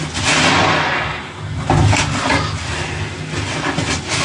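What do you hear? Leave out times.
Soap-soaked sponges being squeezed and squished by hand in thick foam over a plastic tub of soapy water: wet squelching and hissing swells of foam.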